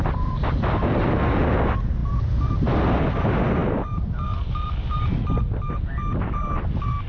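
Airflow buffeting the microphone in gusts, loudest in the first half and again near the end. Underneath, a paragliding variometer beeps in short even tones about three times a second, the beeping that signals the glider is climbing in lift.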